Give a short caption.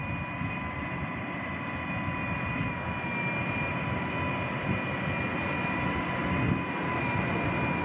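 Heavy diesel construction machinery running steadily, with a high steady whine over the engine noise.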